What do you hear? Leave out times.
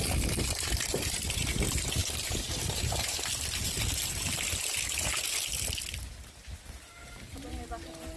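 Steady hiss of rain or sleet with wind buffeting the microphone in uneven low rumbles.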